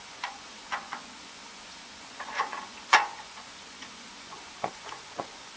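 Scattered light clicks and knocks from hands working on the mounting of a homemade dozer blade on a walk-behind tractor whose engine is off, with the loudest knock about three seconds in.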